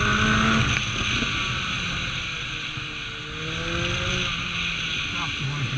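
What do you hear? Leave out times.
Kawasaki ZRX1200 inline-four engine heard from the rider's seat, its pitch rising and falling as the bike accelerates and changes gear, over steady wind rush on the microphone.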